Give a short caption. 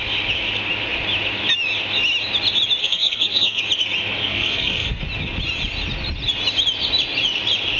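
Ospreys at the nest chirping while an adult feeds fish to its chicks: a continuous stream of rapid, high chirps, typical of chicks begging for food.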